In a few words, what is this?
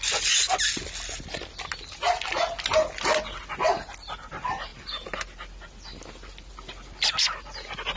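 dog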